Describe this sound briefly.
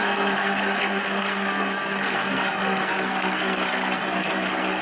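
Countertop blender motor running at a steady speed while it purees squash soup with coconut milk.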